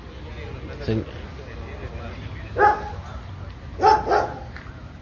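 A dog barking: a few short barks, some in quick pairs, over steady low outdoor background noise.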